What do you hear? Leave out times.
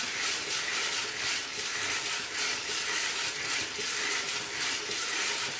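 Coffee beans tumbling and rattling inside a hand-cranked stainless-steel drum roaster as it turns over a gas flame during roasting: a steady, dense patter of small clicks.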